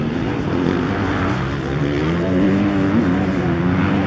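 Motocross motorcycle engine revving, its pitch rising and falling as the rider works the throttle.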